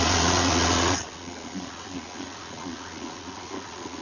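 Airdri Classic push-button hand dryer switching on: the fan blows with a loud rush and a low motor hum, dropping sharply about a second in to a steadier, quieter running noise.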